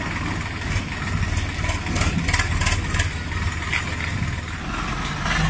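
Three-cylinder diesel engine of a Swaraj 744 XT tractor running steadily under load as it hauls a loaded trolley up the slope out of a dirt pit.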